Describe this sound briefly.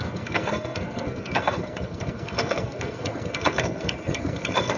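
6 hp Ontario stationary gas engine running slowly: a steady mechanical clatter of its moving parts.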